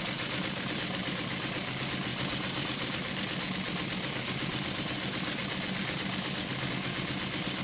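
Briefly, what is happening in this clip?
Cornely FBN embroidery machine running steadily at speed, its needle clattering in a fast, even rhythm as it sews cord onto fabric.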